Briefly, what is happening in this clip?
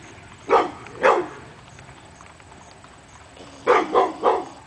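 Pit bull barking in short bouts, single barks and quick runs of two or three.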